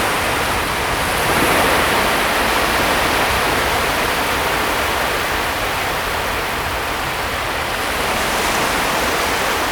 幸福沙灣, North Dist., Hsinchu City - at the beach
Beach, Waves, Zoom H2n MS+XY